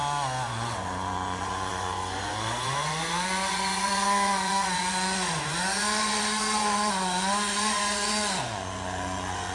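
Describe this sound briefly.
Two-stroke chainsaw cutting into a cottonwood trunk at full throttle, its pitch dipping and recovering over and over as the chain bogs in the wood.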